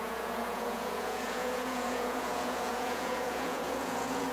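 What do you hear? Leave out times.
Several dirt-track stock car engines running together at racing speed, a steady buzzing drone of overlapping engine tones.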